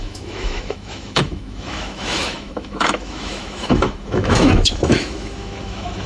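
Clicks and knocks of a latch and frame being worked open, with rustling from handling and movement. The loudest knocks come together about four to five seconds in.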